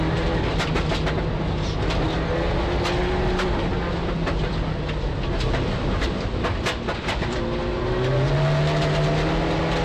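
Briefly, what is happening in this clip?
Mitsubishi Lancer Evolution IX rally car's turbocharged four-cylinder engine, heard from inside the cabin, running hard and revving up and dropping back repeatedly through the gears. Frequent sharp knocks come from gravel hitting the car.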